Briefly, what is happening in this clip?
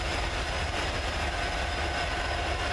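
Norfolk Southern diesel locomotives, a GE D9-44CW leading an EMD SD70M-2, hauling loaded coal cars past with a steady low rumble.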